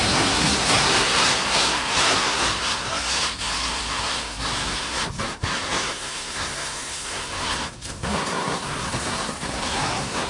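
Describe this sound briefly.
Jet of water from a garden hose spraying onto the plastic film walls of a polytunnel, a steady hiss and patter with a few brief breaks as the spray is moved.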